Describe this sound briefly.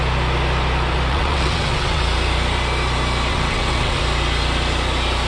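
Wood-Mizer LT40 Wide portable sawmill running steadily, its band saw head cutting along a white pine log.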